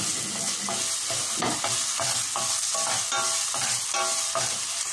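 Chopped tomatoes, ginger and green chillies sizzling in hot oil in a stainless steel pan, stirred with a wooden spoon that scrapes and knocks against the pan roughly twice a second. This is the tempering (tadka) for the dal.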